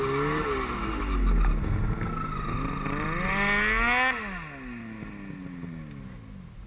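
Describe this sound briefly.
Snowmobile engine running hard at steady throttle through deep powder.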